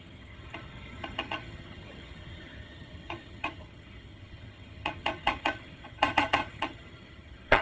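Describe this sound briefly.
A steel spoon tapping and clinking against the dishes while vegetable filling is spread onto a slice of bread.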